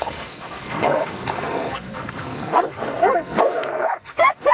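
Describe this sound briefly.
A pack of hunting dogs scuffling over a caught animal, with a few whines.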